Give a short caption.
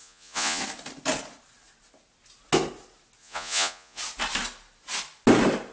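Thinset mortar being scooped from a plastic bucket and dropped and spread onto a plywood subfloor.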